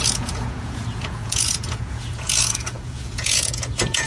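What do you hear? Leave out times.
Socket ratchet clicking in short, irregular runs as bolts are screwed into the jacking holes of a seized, corroded rear brake rotor to press it off the hub.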